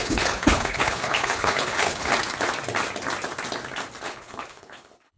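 Audience applauding, the clapping thinning out and dying away about five seconds in.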